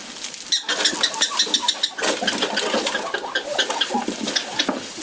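Prairie dog giving a rapid series of short, sharp chirping barks, an agitated scolding call.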